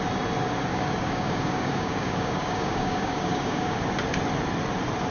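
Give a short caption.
Steady whir of a mechanical fan, with a faint steady high tone through most of it and a few faint clicks.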